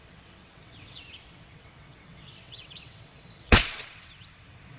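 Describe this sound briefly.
Two single shots from a .22 LR bolt-action rifle, each a sharp crack.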